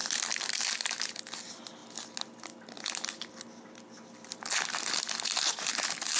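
Foil wrapper of a trading-card pack crinkling and tearing as it is opened by hand: a short burst at the start, then louder, denser crinkling about two-thirds through.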